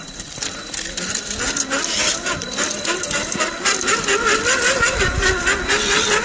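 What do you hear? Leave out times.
RC rock crawler with a 550 brushed motor climbing over rock.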